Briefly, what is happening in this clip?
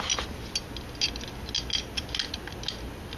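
Irregular light metallic clicks and ticks of an Allen key turning shiny Allen bolts into a chrome air cleaner cover, the key and bolt head knocking against the metal as the bolt is fastened.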